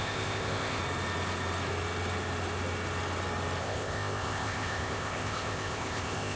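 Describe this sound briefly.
Kubota combine harvester running.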